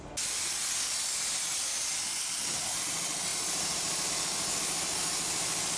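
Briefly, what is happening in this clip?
Pressure washer lance spraying the underside of a car.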